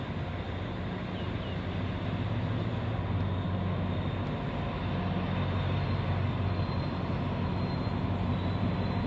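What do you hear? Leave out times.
Alsthom AHK diesel-electric locomotive 4218 running as it approaches at the head of a passenger train. Its engine gives a steady low hum that grows gradually louder.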